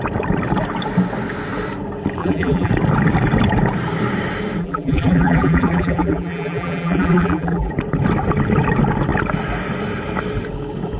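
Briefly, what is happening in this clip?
Scuba diver breathing through a regulator underwater.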